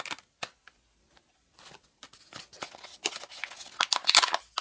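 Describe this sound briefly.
Crinkling and tearing of a Kinder Joy egg's foil seal and plastic toy-capsule wrapping as it is handled and opened, with small plastic clicks.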